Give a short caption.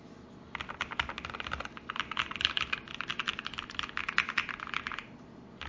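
Typing on an HH60 custom 60% mechanical keyboard with lubed Lilac linear switches, a POM plate and PBT keycaps.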